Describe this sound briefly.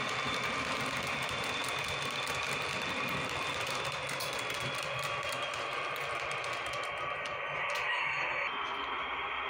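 H0 scale model passenger train running along the track.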